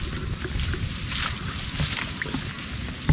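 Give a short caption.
Grass rustling and shallow water sloshing as someone moves through a flooded field, over a low rumble.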